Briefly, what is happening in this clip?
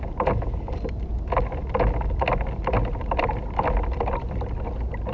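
Steady low wind-and-water rumble.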